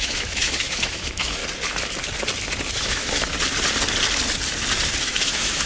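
Mountain bike tyres rolling fast over a dirt trail covered in dry fallen leaves: a continuous crackling hiss full of small clicks, over a low rumble.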